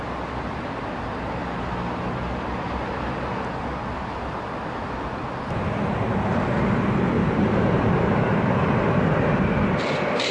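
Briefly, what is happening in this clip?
Jet airliner engines heard in separate clips.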